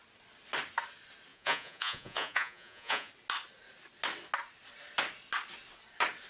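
Table tennis rally: the ping-pong ball clicking sharply off the paddles and the table in a steady back-and-forth rhythm, two or three hits a second, often in quick pairs of bounce and return.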